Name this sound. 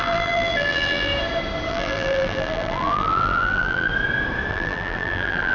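siren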